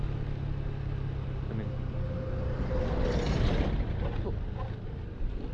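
Small 110 cc motorcycle engine running steadily, with wind on the microphone. An oncoming truck passes about two and a half to three and a half seconds in, a swell of noise that rises and fades.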